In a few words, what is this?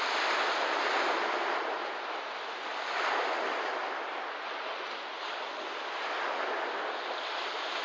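lake waves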